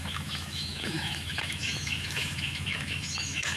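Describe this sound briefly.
Dry twigs and sticks snapping and rustling as they are broken and gathered by hand: a scattered series of sharp cracks.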